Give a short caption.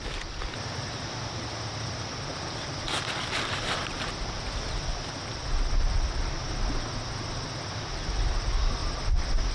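Steady high-pitched insect drone over a faint background hiss.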